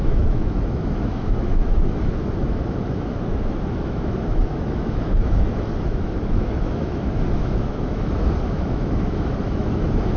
Rocher des souffleurs, saint leu, ile de la reunion
coucher de soleil soir de pleine lune mer agitée !!!